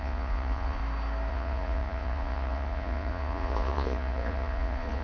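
Steady hum and hiss of room tone with a few faint steady pitched tones in it, level throughout. Faint small sounds come about three and a half seconds in.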